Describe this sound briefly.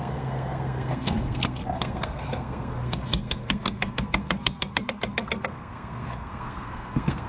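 Gasoline pump nozzle filling a pickup's tank, with a steady low hum and the rush of flow.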